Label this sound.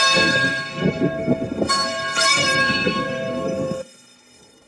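church bell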